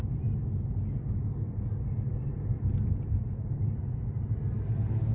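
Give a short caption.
Road and engine noise inside a moving car's cabin: a steady low rumble.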